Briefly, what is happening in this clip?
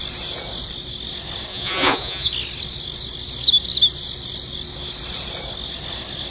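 Crickets trill steadily, with occasional bird calls. A few short, sharp scrapes or clicks stand out now and then.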